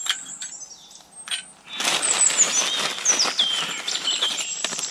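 Lumps of charcoal clicking and knocking as they are stacked into a small metal Firebox stove, followed by a plastic bag of charcoal rustling. A songbird sings a short descending phrase about two to four seconds in.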